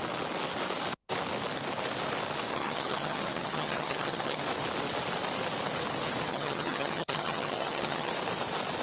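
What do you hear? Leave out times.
Steady hiss of heavy rain and flowing floodwater.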